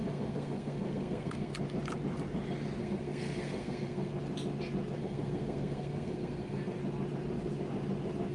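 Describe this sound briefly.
Steady running noise heard inside a moving passenger train coach: a low hum with several steady tones. A few short knocks and clicks come through.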